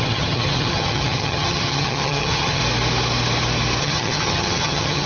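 Hot-air rework gun blowing steadily, a constant hiss with a low hum underneath.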